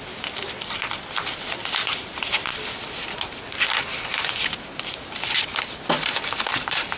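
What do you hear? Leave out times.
Paper pattern rustling and crinkling as it is folded and handled on the knit sweater, in short irregular bursts with a few light clicks.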